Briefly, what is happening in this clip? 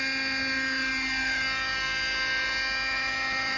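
Radio-controlled model helicopter flying low and hovering, a steady high-pitched whine of its rotor and drive.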